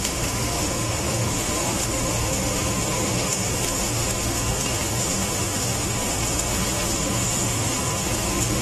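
Ginger, garlic and onions sautéing in oil in a steel pot: a faint, steady sizzle with small crackles.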